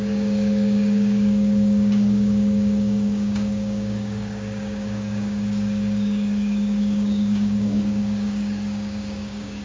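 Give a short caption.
Crystal Tones alchemy crystal singing bowl ringing on one steady low tone, with fainter higher overtones.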